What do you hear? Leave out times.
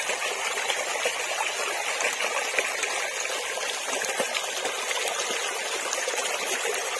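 Shallow water running and trickling steadily through a small muddy ditch channel.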